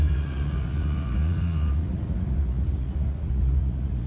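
MTR SP1900 electric train braking into the platform: its traction motor whine falls in pitch and dies away about two seconds in, over a steady low rumble of the train rolling slowly. A short hiss comes near the end.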